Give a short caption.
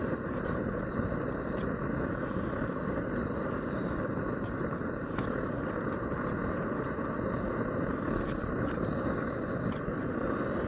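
Primed liquid-fuel camping stove burning under a pot of porridge, giving a steady even rushing sound, with a few faint light ticks over it.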